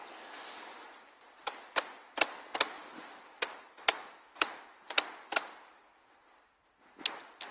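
Footsteps on rock: a row of sharp, light clicks at a walking pace, about two a second, then two more near the end after a pause.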